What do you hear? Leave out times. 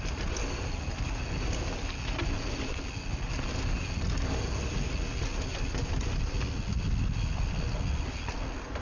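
Mountain bike descending a dirt trail at speed: a continuous low rumble of tyres and wind on the rider-mounted camera's microphone, with a few sharp knocks from bumps.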